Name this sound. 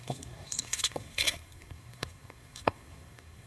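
fishing tackle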